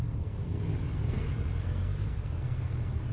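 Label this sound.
motorcycle engine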